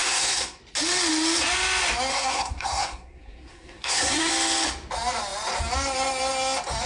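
Electric motors and metal worm gears of a 1:20 all-metal CAT 330D L RC excavator whining in several short runs that start and stop as the boom, arm and bucket move. The pitch changes from one run to the next.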